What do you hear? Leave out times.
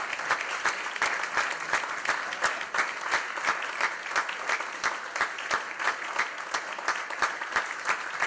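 A theatre audience applauding.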